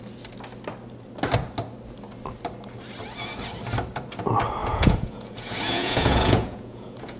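Cordless electric screwdriver whirring in short bursts as it drives in the screw that holds the graphics card's bracket to the case; the longest and loudest burst comes near the end. A few sharp clicks come before the bursts.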